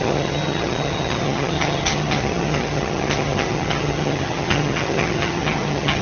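Chalk tapping and scratching on a blackboard as words and numbers are written: short, irregular ticks over a steady room hum.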